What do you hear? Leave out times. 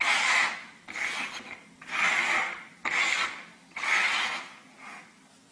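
A hand sliding small treats across a wooden tabletop.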